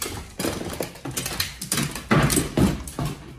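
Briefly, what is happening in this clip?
Pit bull puppy excited over its food, claws clicking and scrabbling on a tile floor in quick irregular taps.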